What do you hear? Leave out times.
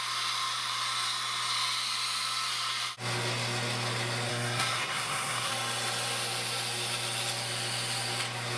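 Workshop power tool running steadily, a low hum under a loud hiss.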